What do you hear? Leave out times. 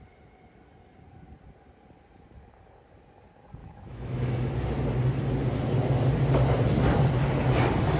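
JR E231 series 500 commuter train on the Chūō-Sōbu local line passing close alongside a station platform.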